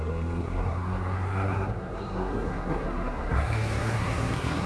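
A large motor vehicle passing close by on an unpaved road: a low engine hum over heavy tyre and road noise. The engine and road noise grow stronger about three and a half seconds in as it draws alongside.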